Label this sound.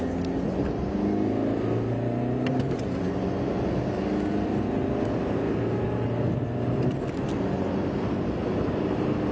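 car engine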